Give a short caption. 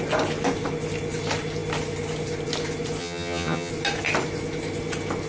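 Spatula stirring and scraping chopped onions, tomatoes, cashews and dried red chillies in a little water in a stainless steel kadhai.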